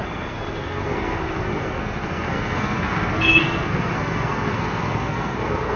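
Steady outdoor road-traffic and wind noise, growing a little louder after about a second, with a short high-pitched toot, such as a vehicle horn, about three and a half seconds in.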